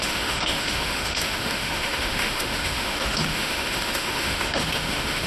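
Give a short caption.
Rain and hail falling, a steady hiss that slowly grows louder, broken by sharp cracks of single hailstones striking: two early on.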